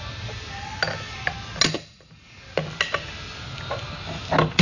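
Metal engine parts and hand tools clinking and knocking as a Harley Twin Cam engine is taken apart on the bench. There are several sharp metallic clanks, some ringing briefly, loudest about two seconds in and again near the end.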